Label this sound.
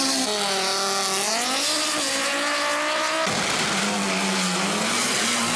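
race car engine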